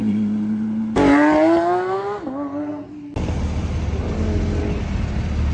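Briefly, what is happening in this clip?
Performance cars accelerating away hard, the engine pitch rising in sweeps and dropping back at each upshift.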